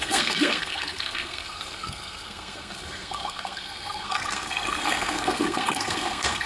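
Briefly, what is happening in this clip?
A toilet flushing.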